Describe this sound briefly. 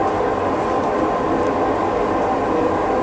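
Steady hum of a 185 series electric train's on-board equipment, heard inside the driver's cab while the train stands at a station, with a held steady tone.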